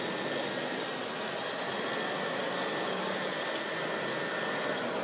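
Radio-controlled Volvo EC480D model excavator working its boom, with a steady high electric-motor and hydraulic-pump whine over a constant hall hum.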